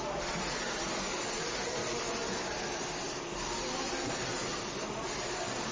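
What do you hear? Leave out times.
MTAB CNC vertical milling machine running: a steady machine hum with a high hiss over it that dips briefly a few times.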